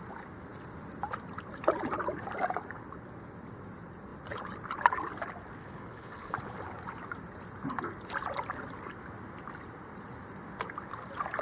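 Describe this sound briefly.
Canoe paddle strokes in calm lake water.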